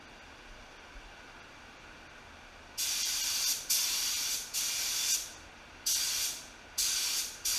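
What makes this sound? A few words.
spray gun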